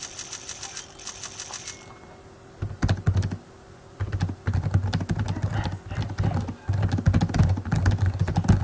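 Typing on a computer keyboard: irregular runs of quick keystrokes starting about two and a half seconds in. Before it comes a short rapid run of high, evenly spaced clicks.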